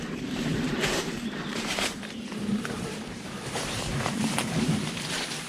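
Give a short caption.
Footsteps with leaves and branches rustling, brushing and snapping as someone forces a way through dense undergrowth. The sound is full of short crackles.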